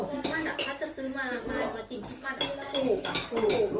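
Plates and cutlery clinking and clattering in short, repeated knocks, with a voice talking over them.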